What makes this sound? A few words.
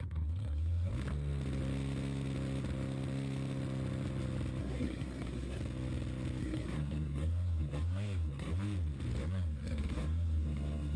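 model plane engine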